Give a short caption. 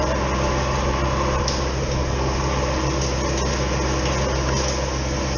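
Drain jetter running steadily: its engine drives the high-pressure water jet through the hose, and the jet hisses and splashes in the pipe as the drain is cleared.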